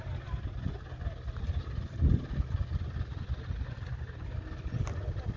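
Low, uneven rumble of vehicle engines, with crowd voices faintly behind it. There is a brief louder low thump about two seconds in and a sharp click near the end.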